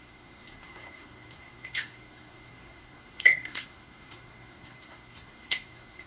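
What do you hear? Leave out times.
Wet kissing and lip-smacking against mirror glass: irregular short smacks and clicks.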